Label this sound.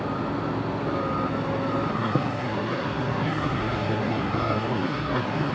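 reversing alarm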